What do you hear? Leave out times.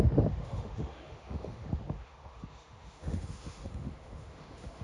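Wind buffeting the microphone in irregular low rumbling gusts.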